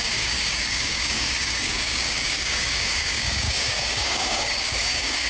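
Steady hiss of background noise with a faint low rumble underneath, and no distinct train sound standing out from it.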